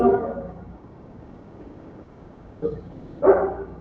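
A dog barking, with short barks at the start and again about three seconds in.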